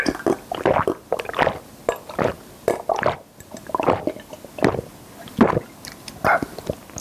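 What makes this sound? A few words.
drinking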